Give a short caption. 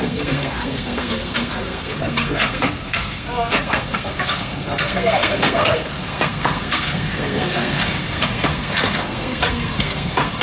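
Food sizzling on a teppanyaki steel griddle, with many sharp clinks of metal utensils and dishes.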